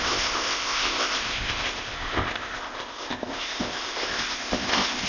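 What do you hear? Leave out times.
Plastic jet sled loaded with a pine stump scraping and rattling as it is dragged over a dirt and gravel track, with footsteps crunching.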